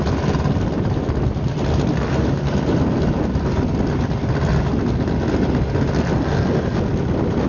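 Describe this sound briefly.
VW Beetle drag-car engines running loud at the strip.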